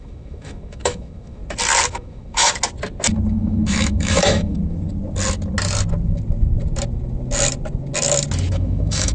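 Hand ratchet clicking in short bursts as the side-cover bolts of a Predator 224cc small engine are loosened, with one sharp metallic click about four seconds in. A low steady rumble sits underneath from about three seconds in.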